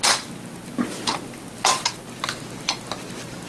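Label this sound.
shotgun parts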